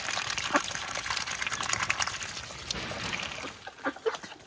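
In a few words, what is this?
geese and ducks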